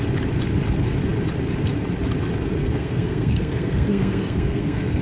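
Steady low rumble of a vehicle's engine and road noise heard inside the cabin, with scattered faint light ticks.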